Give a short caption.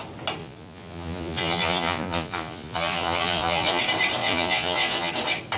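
Metal ladle scraping and knocking against a metal wok as diced onion and capsicum are stir-fried over high heat.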